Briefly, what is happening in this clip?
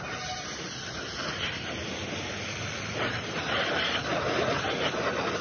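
Pressure washer's high-pressure water jet spraying onto a motorcycle's wheel and bodywork.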